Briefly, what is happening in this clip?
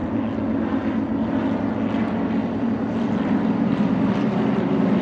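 A formation of light propeller planes, biplanes among them, flying over with the steady drone of several piston engines.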